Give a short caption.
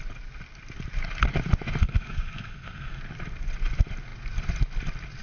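Mountain bike rattling over a rough, stony singletrack at speed: tyres crunching on gravel and stones, with frequent sharp knocks from the bike jolting over rocks, under a steady low rumble of wind on the microphone.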